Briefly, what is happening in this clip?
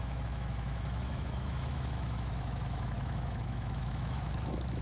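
Motorcycle engines running steadily with a deep, low sound, heard close up from a motorcycle riding in a group.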